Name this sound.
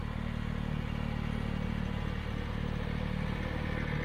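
snowblower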